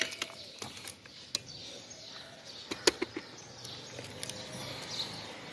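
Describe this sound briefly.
Birds chirping, with scattered clicks and knocks as a fusion splicer and an aluminium ladder are handled.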